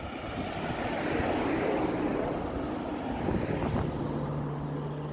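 A vehicle driving past: road and engine noise swells to a peak about one and a half seconds in, then slowly fades. A low steady engine hum comes in near the end.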